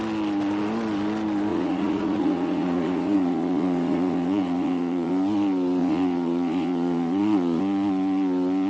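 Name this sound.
dirt bike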